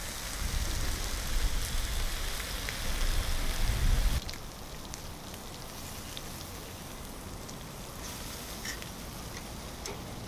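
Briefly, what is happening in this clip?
Marinated ribs sizzling on a hot charcoal grill, a steady hiss over a low rumble.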